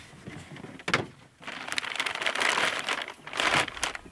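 Gear being handled in the rear tray of a side-by-side utility vehicle: a sharp knock about a second in, then about two seconds of rustling, and another knock near the end.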